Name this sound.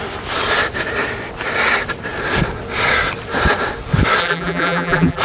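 breathing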